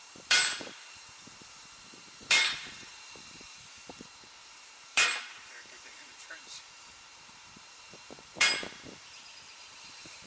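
Four heavy hammer blows on a red-hot greatsword blade lying on a round steel-block anvil, each a sharp strike with a short metallic ring, spaced a few seconds apart and knocking scale off the hot steel.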